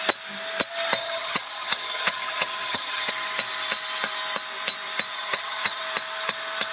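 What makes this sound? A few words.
hammer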